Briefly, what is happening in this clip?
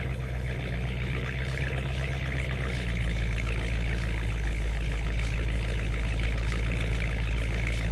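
Dodge Charger Scat Pack's 6.4-litre HEMI V8 idling steadily through a straight-piped exhaust.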